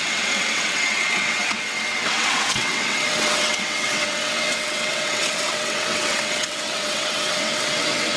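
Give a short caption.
Ridgid wet/dry shop vacuum running steadily with a thin whine, its hose sucking leaves and debris out of a heat pump's base pan to clear the clogged drain holes. Frequent sharp clicks sound throughout.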